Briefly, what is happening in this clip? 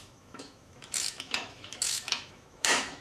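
Hand ratchet wrench clicking as it is swung back and forth to loosen the cylinder head bolts on a Subaru EJ25 SOHC engine.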